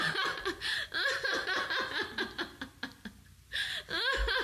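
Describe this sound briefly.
A person laughing on and off, in long bouts broken by short pauses.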